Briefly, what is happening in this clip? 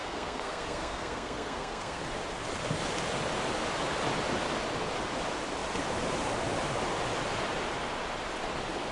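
Sea surf washing ashore.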